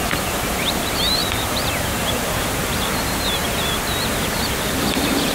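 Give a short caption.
Greater short-toed lark singing faintly: short, scattered phrases of high chirps and quick rising and falling notes over a steady hiss. A few sharp clicks stand out.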